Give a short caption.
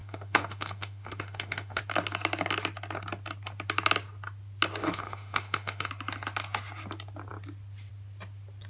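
Cardboard box and plastic vacuum cleaner tools being handled: irregular rustling, scraping and sharp clicks as the hose fitting is pushed into the hose port on the front of a Hoover Junior upright.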